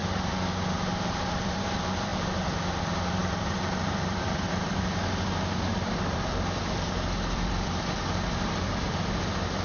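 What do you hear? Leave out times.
Kitfox amphibious floatplane's engine and propeller heard from inside the cockpit, running steadily at reduced power on a low approach.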